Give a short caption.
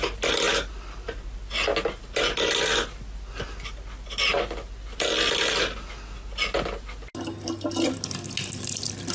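A steel pet bowl clattering on a wooden floor as a cat paws at it, a string of sharp metallic clanks.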